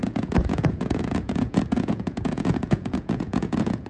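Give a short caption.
Professional aerial fireworks: shells bursting in a dense, unbroken barrage of bangs and booms, many at once.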